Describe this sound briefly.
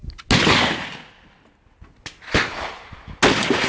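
Rifle gunshots on an open range.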